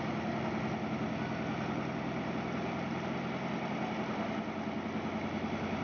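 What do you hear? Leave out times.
Diesel train engine running steadily, a low even drone that neither rises nor falls.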